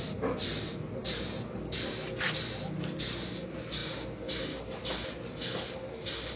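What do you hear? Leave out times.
Rhinoceros beetle stridulating.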